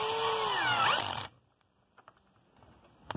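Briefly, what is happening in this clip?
Cordless drill-driver with a Torx bit running a screw into a Stihl MS 194 T chainsaw body, fastening the bumper spike. The motor whine rises and falls in pitch.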